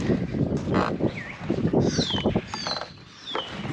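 A bird calling several times, each call a short high whistle falling in pitch, over close rustling and clicking of a motorcycle helmet being handled and lifted.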